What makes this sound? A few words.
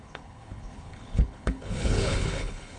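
embroidery hoop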